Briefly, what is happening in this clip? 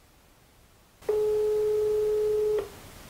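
Telephone ringback tone heard through the call.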